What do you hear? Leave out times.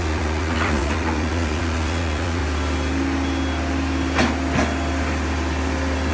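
Kobelco SK135SR excavator's diesel engine running steadily under work, with a few sharp knocks scattered through.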